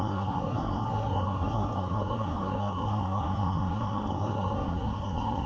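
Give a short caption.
Jet boat engine running at speed, with water rushing past the hull.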